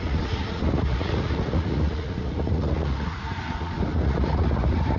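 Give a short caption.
Airbus A350-1000's Rolls-Royce Trent XWB turbofans at taxi power as the airliner rolls past close by.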